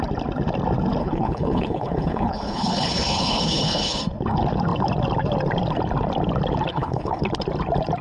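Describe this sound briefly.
Scuba diver breathing through a regulator underwater.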